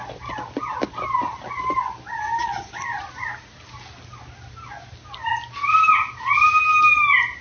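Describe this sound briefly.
Chihuahua puppies whining and yipping as they wrestle in play: a string of short high whines.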